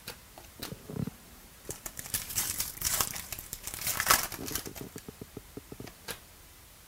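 Foil wrapper of a Bowman Chrome baseball card pack being torn open and crinkled, loudest about halfway through. Light clicks and taps of cards being handled come before and after.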